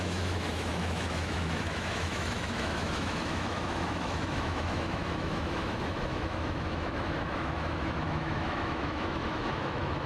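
Freight train tank cars rolling past on the track: steady noise of steel wheels on rail, with a low hum underneath.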